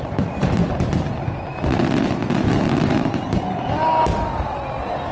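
Aerial fireworks shells bursting in quick succession, with many sharp bangs and crackling. A denser, louder barrage comes about one and a half seconds in, and one more sharp bang follows near the end.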